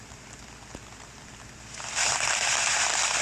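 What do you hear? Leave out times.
Heavy rain pouring, in a phone recording that is being played back.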